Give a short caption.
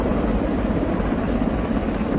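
Firefighting helicopter flying low overhead, its rotor and engine a steady drone, with a steady high hiss alongside.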